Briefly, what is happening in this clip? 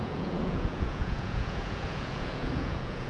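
Street noise on a walk: wind rumbling on the microphone, with a car going by on the road.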